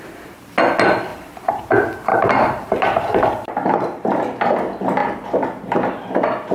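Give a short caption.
Stoneware dasher butter churn being worked by hand, the wooden dasher plunging up and down through the cream.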